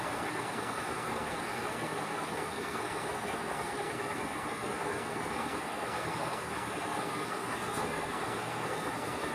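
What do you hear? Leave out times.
Engine-driven mobile rice mill running: the engine and its belt-driven husking and polishing machines make a loud, steady mechanical noise that holds without change.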